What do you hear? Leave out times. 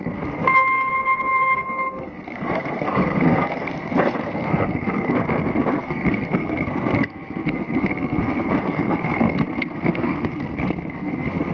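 Mountain bike rolling fast over a wet, rocky trail, with a continuous jumble of rattle, tyre rumble and wind noise on the bike-mounted camera.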